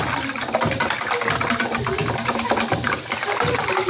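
Raw eggs being beaten by hand in a small stainless steel saucepan: a utensil clicks rapidly and steadily against the metal pan.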